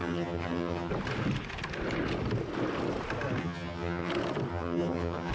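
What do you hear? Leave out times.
Water rushing and splashing past a racing rowing eight, with wind buffeting the microphone and short knocks from the oars working in their gates, rising and falling with the strokes.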